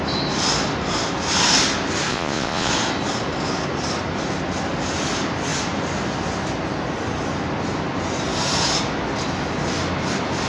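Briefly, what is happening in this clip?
Paint rollers on long extension poles rolling back and forth across a ceiling: a repeated rubbing swish over a steady background noise, swelling louder now and then.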